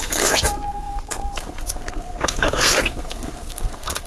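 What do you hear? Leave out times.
Close-up eating sounds of a man biting and chewing braised beef rib meat off a large bone: many short, irregular mouth noises in clusters, over a faint background tune.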